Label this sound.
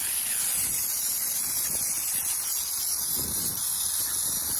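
foam sprayer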